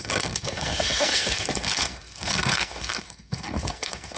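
Thin plastic shrink-wrap being torn and peeled off a cardboard box, crinkling, with a few sharper crackles about one and a half and two and a half seconds in, then quieter handling of the box.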